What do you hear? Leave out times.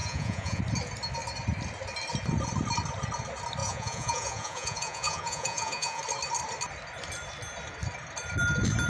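A flock of sheep and goats on the move, bleating now and then, with bells on the animals ringing and clinking throughout.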